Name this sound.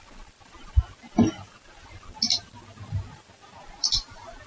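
computer mouse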